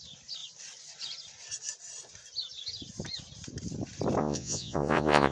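Kitchen knife sawing through a tomato on a tile cutting board, quiet at first, then a run of louder rough rubbing and scraping strokes through the second half.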